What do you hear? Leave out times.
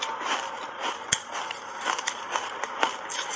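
Matcha-powder-coated block ice being bitten and chewed right at a clip-on microphone: a steady run of sharp crunches and crackles.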